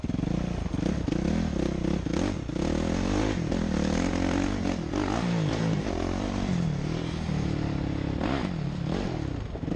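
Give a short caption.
Motocross bike engine, recorded on board, revving up and falling back again and again as the bike is ridden hard round a dirt track.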